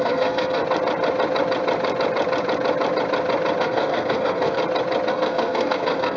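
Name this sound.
sewing machine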